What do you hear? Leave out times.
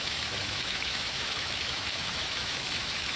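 Steady splashing hiss of a pond fountain's spray falling back onto the water, with a few faint ticks.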